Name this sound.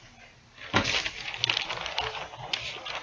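parchment paper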